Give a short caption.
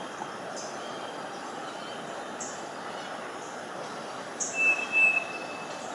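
Racket-tailed drongo calling.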